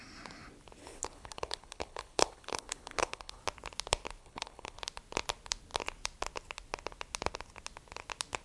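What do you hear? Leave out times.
Close-miked ASMR mouth sounds: rapid, irregular wet lip and tongue clicks and smacks with sticky lip gloss on the lips.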